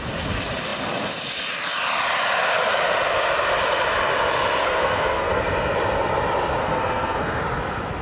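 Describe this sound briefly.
Turbine jet engines of a large radio-controlled Concorde model on its takeoff run.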